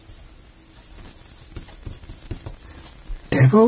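Red pencil writing a word on paper: faint, short strokes of the lead across the sheet.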